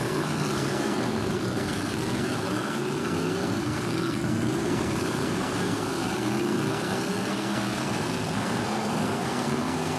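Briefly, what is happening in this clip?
Several demolition derby trucks' engines revving at once, their pitches rising and falling as they drive and ram each other; loud throughout.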